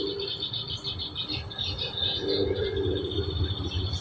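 High chirping of birds and insects, with a low rumble underneath and a faint low hum that comes and goes twice.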